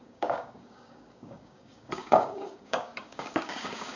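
Metal pie server and forks clinking and knocking against ceramic plates while pie is served: a few separate sharp clinks, the loudest a little past halfway through.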